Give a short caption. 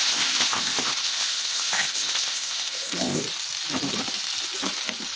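Sliced onions and green chillies sizzling as they fry in hot oil in a non-stick pan, stirred with a steel spoon that scrapes and taps against the pan in short, irregular strokes.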